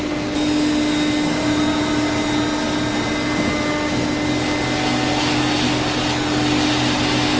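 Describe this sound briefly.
Laguna SmartShop 1 CNC router running a program, its spindle and vacuum pumps giving a steady whir with a constant hum.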